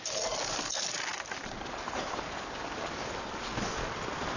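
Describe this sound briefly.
A crowd of Siberian huskies jostling close together on snow: crunching, scuffling and clicking.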